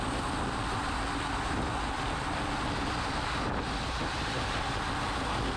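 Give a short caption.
Steady, loud wind noise on a road bike's action-camera microphone at about 35 to 43 km/h, mixed with the rumble of tyres on the road.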